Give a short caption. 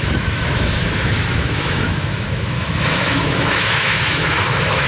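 Airbus A321neo's twin turbofan jet engines on its landing roll.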